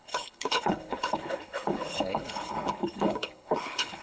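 Irregular sharp knocks and clicks of hard objects, several a second, with the loudest strikes about a second in and again after three seconds.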